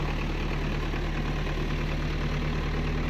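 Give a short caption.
Diesel engine running steadily at constant speed, with an even low hum.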